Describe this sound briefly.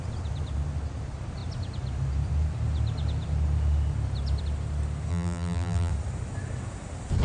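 Outdoor ambience: a steady low rumble of distant traffic.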